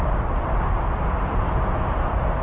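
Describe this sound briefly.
Embraer E175 jet's twin GE CF34 turbofans running steadily while the airliner stands on the runway: a continuous roar and hiss with a deep rumble underneath.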